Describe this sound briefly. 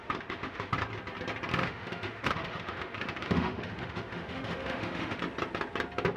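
Fireworks going off in a dense run of small crackling reports, with a few sharper bangs.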